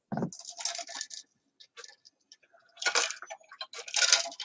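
A person drinking from a tumbler: a dull knock about a third of a second in, then crackly bursts of sipping and handling noise.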